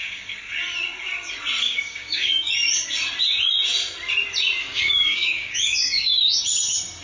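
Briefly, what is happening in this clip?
Songbirds chirping busily and without pause.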